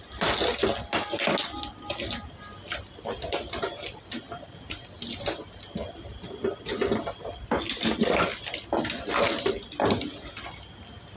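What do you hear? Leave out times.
Metal spoon scraping and tapping ground crayfish off a ceramic plate and a spatula stirring thick soup in an aluminium pot. Irregular clinks, knocks and scrapes come in clusters.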